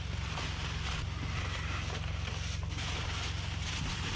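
A steady low hum of an idling engine under a continuous hiss of noise.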